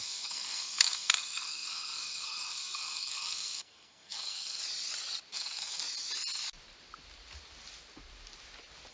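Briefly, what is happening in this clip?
Aerosol spray paint can hissing in long, steady sprays.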